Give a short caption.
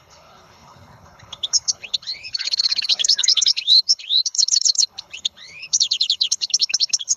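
Wild-caught European goldfinch singing.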